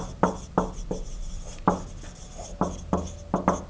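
Marker writing on a whiteboard: a faint, uneven run of short strokes and taps as words are written out.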